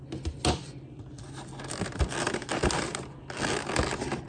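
Paperboard flaps of a cardboard toy box being prised open by hand, scraping and tearing, with a sharp click just over half a second in and a few more later.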